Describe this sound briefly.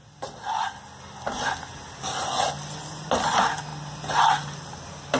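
Wooden spatula scraping and knocking against a non-stick kadai as cooked rice is stirred and mixed, in irregular strokes with a few sharper taps on the pan.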